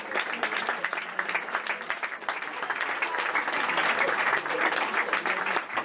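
Audience applauding: dense, irregular clapping that grows fuller about two and a half seconds in.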